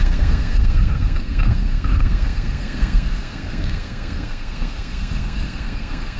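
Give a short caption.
Wind buffeting the microphone over rushing water and spray along the hull of a Class 40 racing sailboat driving hard in storm conditions.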